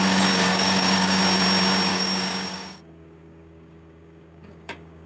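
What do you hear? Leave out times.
A table saw runs with a steady high whine while cutting a small wooden strip.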